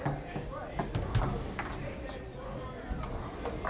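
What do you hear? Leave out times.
Foosball being played: irregular sharp cracks and clacks of the ball struck by the plastic men and hitting the table walls, with rods knocking, over a background of voices in a large room.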